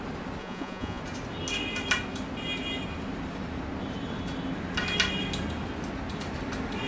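Steady street traffic noise with short horn toots coming and going every second or two, and two sharp clicks, about two and five seconds in, from the spoked wheel being worked on.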